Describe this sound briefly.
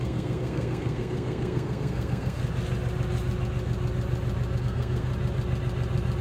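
Aixam Mega D-Truck microcar's small diesel engine idling with a fast, even knock, heard from inside the cab.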